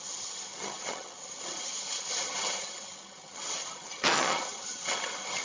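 An 80-pound homemade pellet-filled sandbag, thrown over a Smith machine bar, lands with one loud, sharp slam about four seconds in. Before and after it come a few softer scuffs and knocks as the bag is lifted and handled.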